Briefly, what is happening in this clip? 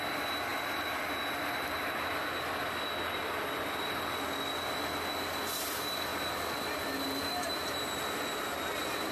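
Sit Charoen Kan Chang tracked combine harvester's diesel engine running hard, with the steady high whistle of its turbo blower over it, as the machine drives down the loading ramps off the truck.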